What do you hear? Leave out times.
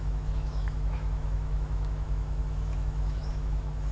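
A motor running steadily with a low, even hum. A few faint bird chirps come in over it.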